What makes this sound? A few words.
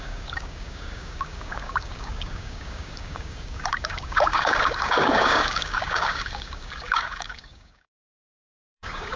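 river water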